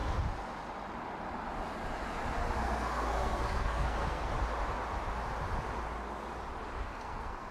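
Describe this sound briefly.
Road traffic: cars passing on the street.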